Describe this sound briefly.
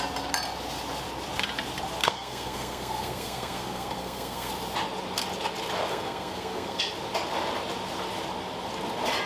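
Commercial kitchen noise: a steady machine hum under frequent clatter and knocks of utensils, pans and dishes.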